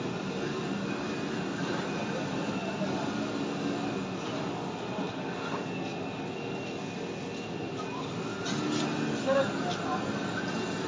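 Steady mechanical drone of an automatic fabric-cutting table and the machinery around it, with faint voices about nine seconds in.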